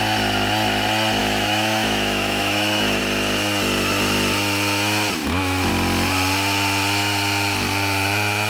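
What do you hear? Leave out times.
Husqvarna 572XP two-stroke chainsaw with Oregon RD ripping chain, ripping lengthwise through a log. The engine runs at high revs, its pitch sagging and recovering as the bar loads in the cut.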